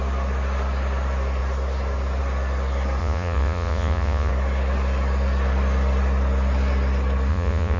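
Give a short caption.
Vibratory bowl feeder running: a steady low electromagnetic hum with a continuous rattle of tubes shuffling along the vibrating spiral track.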